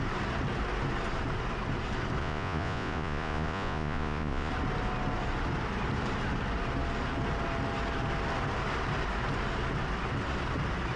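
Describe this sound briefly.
Heavy rain beating on a car's roof and windshield as it drives, over a steady low rumble of the car and the wind.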